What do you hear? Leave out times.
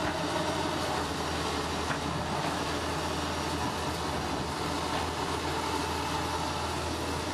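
Diesel engines of hydraulic tracked excavators running steadily under digging load, with a few sharp knocks of steel on earth and rock.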